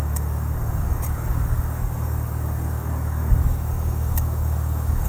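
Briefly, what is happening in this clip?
Low, steady rumble of a Boeing 777-300ER's GE90 engines at taxi power as the airliner turns on the runway.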